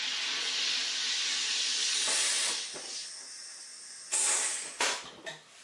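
SodaStream carbonator forcing CO2 into a bottle of berry juice: a strong, steady hiss for about three and a half seconds that then eases off. About four seconds in comes a short, sharp hiss as the excess pressure is vented, followed by a few knocks.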